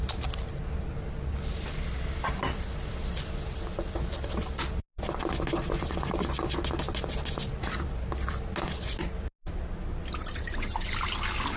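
A spoon stirring and scraping thick dhokla batter in a steel pot, with many small clicks. Then water runs into a steel steamer pot, and a metal stand clinks as it is set down in it.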